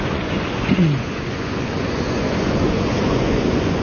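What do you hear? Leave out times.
Surf breaking on the shore: a steady wash of waves with wind rumbling on the microphone, swelling louder several times as waves break.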